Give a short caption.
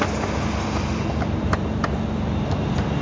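A motor running steadily with a low, even hum.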